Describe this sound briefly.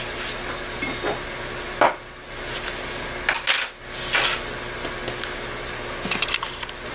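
Desk handling noises.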